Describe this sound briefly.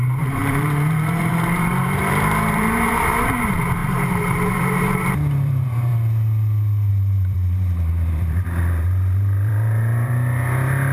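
Sports motorcycle engine heard from on board at speed, its pitch rising and falling repeatedly as the rider opens the throttle and rolls off through bends, with wind rush on the microphone.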